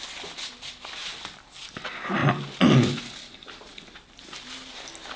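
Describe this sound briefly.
Close-miked eating sounds: a person chewing and smacking on food.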